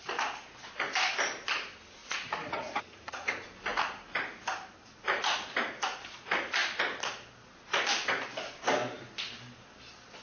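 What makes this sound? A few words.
table tennis ball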